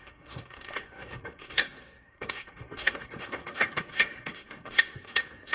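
Ratchet spanner clicking as a bolt by the track rod end is undone: a run of sharp, irregular metallic clicks, two or three a second, starting about one and a half seconds in.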